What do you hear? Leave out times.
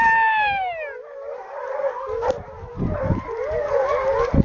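A pack of American foxhounds baying on a deer's trail.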